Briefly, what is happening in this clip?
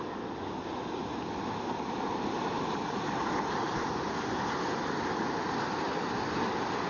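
Ocean surf washing onto the beach.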